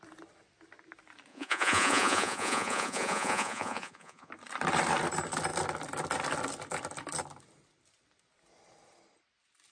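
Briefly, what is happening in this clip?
Dozens of old marbles being shaken out of a hollow chicken figurine, clattering onto a wooden table and knocking against each other.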